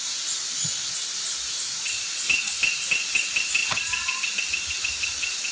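Steady high-pitched insect chorus in forest. From about one and a half seconds in, a rapid run of evenly spaced high chirps, about five a second, sounds over it, with a few sharp clicks.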